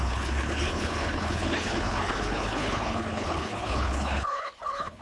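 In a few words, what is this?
engine, chickens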